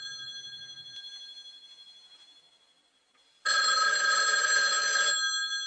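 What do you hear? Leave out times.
Desk telephone's bell ringing in the standard pattern.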